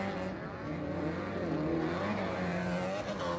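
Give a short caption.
Engines of several off-road race buggies revving through a dirt turn, overlapping, their pitch rising and falling as they lift off and accelerate again.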